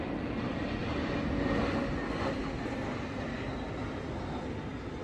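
Airplane flying overhead: a steady broad rumble that swells a little, then slowly fades as it passes.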